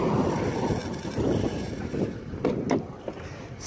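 Crunching of footsteps on loose gravel and stones, a dense grainy crackle that fades over the few seconds, with a few sharper scuffs near the end.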